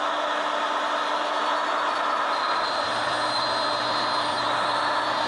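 CNC wood router spindle running steadily while its fine 3D carving bit cuts a relief into a wooden board. A thin high tone joins the steady hiss about two and a half seconds in.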